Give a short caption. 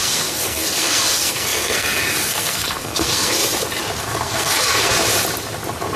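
A wooden spoon stirring hot liquid soap and salt in a stainless steel pot.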